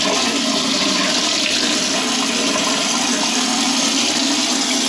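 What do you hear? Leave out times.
Water running into a kitchen sink and rushing down the drain.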